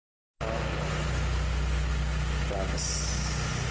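A car engine idling with a deep, steady rumble, cutting in suddenly about half a second in. There is a brief high hiss about three seconds in.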